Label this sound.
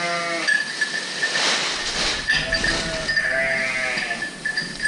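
sheep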